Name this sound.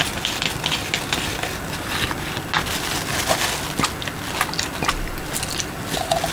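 tissue rubbing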